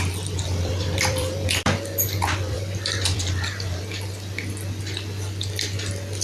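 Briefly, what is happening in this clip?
Close-miked chewing and crunching of crisp fried potato pakoda, full of short sharp crackles, over a steady low hum.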